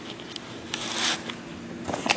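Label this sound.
wrapping paper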